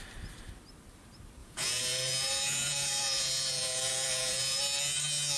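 A 12-volt geared DC motor starts about one and a half seconds in and runs steadily with a whine, turning a drive roller and pinch roller that feed antenna wire through the guides.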